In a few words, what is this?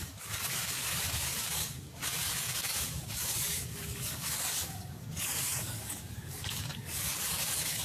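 dry leaves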